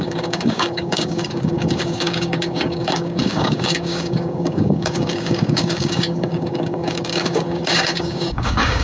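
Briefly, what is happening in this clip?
Scissors snipping through packing tape on a cardboard mailing box: a run of irregular snips and clicks.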